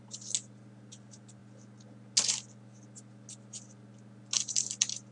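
Folded paper 3D origami units being picked from a pile and pushed into place on the model: short, scattered paper clicks and rustles, with a louder one about two and a half seconds in and a quick cluster near the end.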